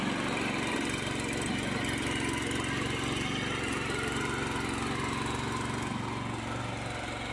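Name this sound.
power tiller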